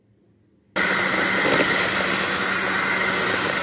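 Electric hand mixer switching on suddenly about a second in and running steadily, its wire beaters whipping eggs and sugar in a bowl to a foam.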